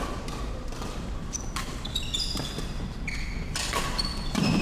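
Badminton rally in an echoing sports hall: rackets striking the shuttlecock in sharp cracks, and sneakers squeaking briefly on the wooden court floor, with a heavier thud near the end.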